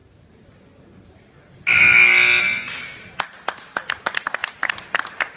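Scoreboard buzzer sounds once, loud and for under a second, echoing through the gym to mark the end of a wrestling period. A few people then clap unevenly.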